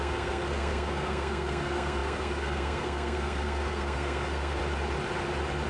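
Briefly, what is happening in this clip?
Tormach PCNC 1100 CNC mill running steadily during a fine finishing cut in brass: an even machine hum with a constant mid-pitched tone and no change in level.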